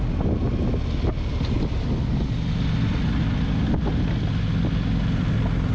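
Adventure motorcycle engine running at low, fairly steady revs, with wind noise on the microphone. A few short knocks from the rough road surface come in the first half.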